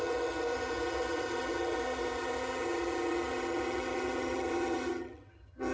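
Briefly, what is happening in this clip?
Diesel freight locomotive's multi-chime air horn sounding a short blast, a brief toot.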